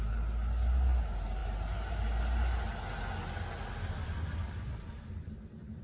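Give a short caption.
Steady low outdoor rumble with a car going past.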